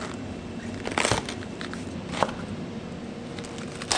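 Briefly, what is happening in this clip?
Tamahagane chef's knife cutting a whole head of cabbage on a plastic cutting board. It starts with slow, uneven cuts through the head.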